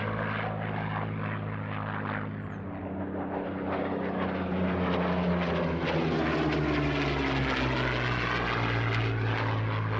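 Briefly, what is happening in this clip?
Supermarine Spitfire Mk Vb's Rolls-Royce Merlin V12 engine and propeller in fast flypasts.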